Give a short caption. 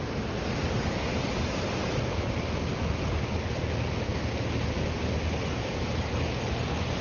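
White water rushing and churning down a stepped concrete weir, a steady unbroken rush of falling water.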